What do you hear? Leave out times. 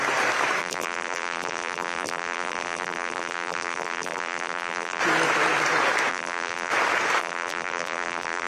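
A large crowd applauding continuously, many hands clapping at once.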